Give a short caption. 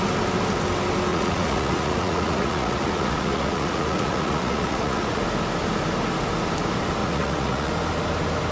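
2010 Ford Ranger engine idling in freezing cold just after a start boosted by a battery charger's 200-amp engine-start mode; the battery is too weak from the cold to crank it alone.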